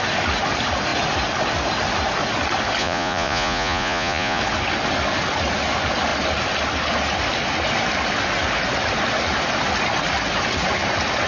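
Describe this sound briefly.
Steady rush of flowing water.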